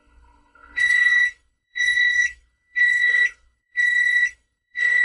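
Toshiba microwave oven's end-of-cycle alert as the timer runs out: five steady high beeps, each about half a second long, one a second. The faint running hum stops just before the first beep.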